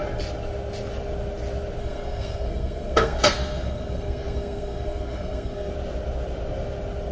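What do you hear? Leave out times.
Sharp metal clanks over a steady hum.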